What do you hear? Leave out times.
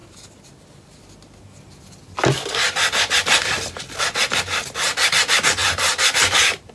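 Small MDF part being hand-sanded against a sheet of sandpaper to take its edges off. There are a couple of single strokes.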